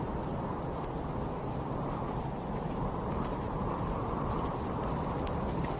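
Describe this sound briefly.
Steady wind rushing across open desert, with a thin, continuous high-pitched insect trill above it.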